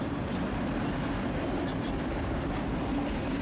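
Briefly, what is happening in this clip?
Freight train cars rolling past on steel wheels: a steady rumble with the clickety-clack of the wheels on the rails.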